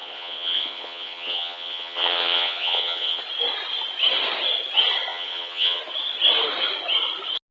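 A steady, high, pulsing chirping chorus of night creatures by a stream, with rustling and steps over stream rocks coming and going. The sound cuts out briefly near the end.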